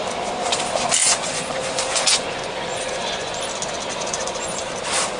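Light metal clatters and scrapes of a hand tap wrench and small steel parts being handled at a bench vise, two louder ones about one and two seconds in, over a faint steady hum.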